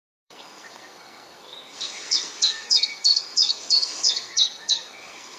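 A small bird calling over faint outdoor background: a run of about eight sharp, high-pitched falling notes at roughly three a second.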